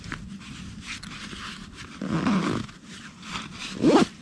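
A backpack zipper being pulled shut in two strokes, a longer one around the middle and a short one near the end, with faint rustling of the pack's fabric in between.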